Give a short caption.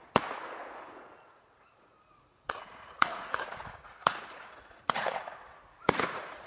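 Shotguns firing on a driven shoot.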